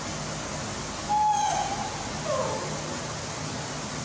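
A young macaque calling twice with plaintive coos: a louder, held one about a second in, then a shorter one that falls in pitch.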